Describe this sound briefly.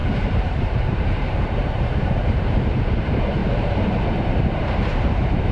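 Train running on the rails.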